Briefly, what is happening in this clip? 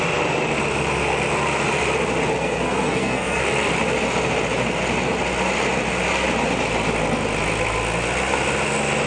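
Stump grinder's engine running while its spinning cutter wheel grinds into a tree stump, throwing wood chips. The engine note dips and recovers several times as the wheel bites under load.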